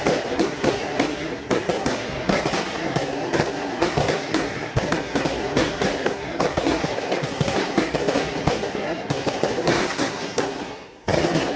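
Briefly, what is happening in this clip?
Box-fired (a cassette) fireworks display: a dense, unbroken volley of rapid bangs and crackles from shells bursting.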